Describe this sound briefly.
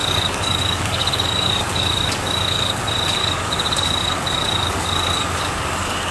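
Steady monsoon rain hissing on trees and grass.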